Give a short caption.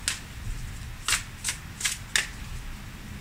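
Tarot deck being shuffled by hand.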